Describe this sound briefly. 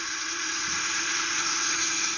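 Small high-speed electric grinder, mounted in a chain-sharpening jig, running steadily and grinding the cutters of a ripping saw chain.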